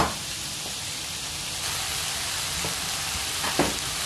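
Button mushrooms sizzling as they fry in a pan, a steady hiss. A chef's knife strikes a wooden cutting board once just after the start as rosemary is chopped, and a single knock comes near the end.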